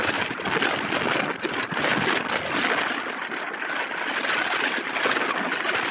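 Strong wind buffeting the microphone: a loud, uneven rushing noise that swells and dips with the gusts.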